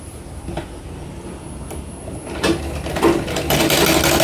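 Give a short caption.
Domestic sewing machine stitching a short run through fabric.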